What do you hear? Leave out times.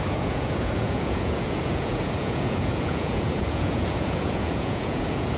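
Floodwater pouring over a weir and churning in the rapids below: a steady, unbroken rush of water.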